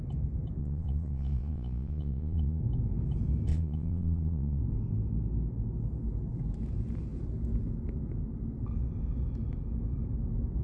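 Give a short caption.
Steady low rumble of a car driving along a town road, heard from inside the cabin: engine and tyre noise.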